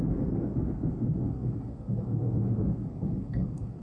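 Thunder from a storm outside, a low rolling rumble that fades gradually over a few seconds.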